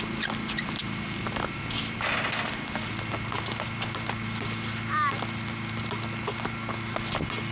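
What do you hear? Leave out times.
Basketball bouncing on an outdoor court during a pickup game: irregular sharp thuds of dribbles and footfalls, with players' voices calling out over a steady low hum.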